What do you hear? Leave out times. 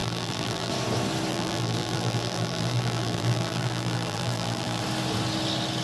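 Homemade CNC milling machine cutting a clamped plate under flood coolant: the spindle and end mill run steadily with several held tones over a low hum, and a hiss of cutting and coolant spray that swells and fades.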